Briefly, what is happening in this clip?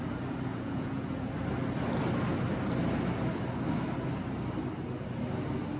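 Roll-off dumpster trailer's hydraulic lift running steadily as the rams tilt the loaded dumpster up to dump.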